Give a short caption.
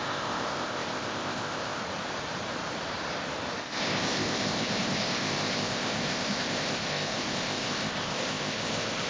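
Mountain stream rushing over waterfalls and rocky cascades: a steady, loud rush of white water.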